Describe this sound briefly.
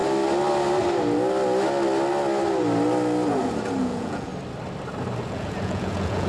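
Modified gas pulling truck's engine revving up and running hard at high revs under load, its pitch wavering as the tires dig and spin in the dirt.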